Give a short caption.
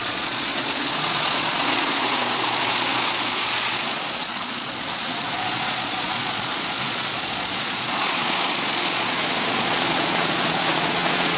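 Monster truck engine running loud and steady, its pitch rising and falling now and then as it is throttled.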